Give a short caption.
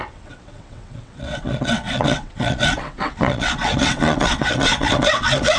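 Hacksaw cutting through the protruding end of a wooden hammer handle and its glued-in wooden wedge.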